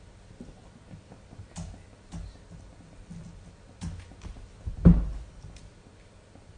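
Scattered key clicks of typing on a laptop keyboard over a steady low room hum, with one louder thump about four and a half seconds in.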